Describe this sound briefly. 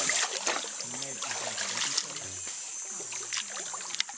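Feet wading through shin-deep floodwater, sloshing with a few short splashes, under voices calling and talking and a steady high-pitched insect drone.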